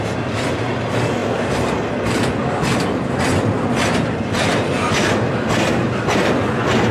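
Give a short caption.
Double-stack intermodal freight train rolling slowly past.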